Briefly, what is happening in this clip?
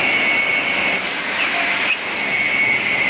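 Automated crosscut saw running continuously with a steady high whine over machine noise.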